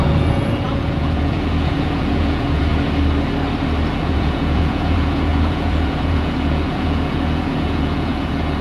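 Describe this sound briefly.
Irish Rail 29000 Class diesel multiple unit moving slowly beneath, its diesel engine running with a pulsing low drone.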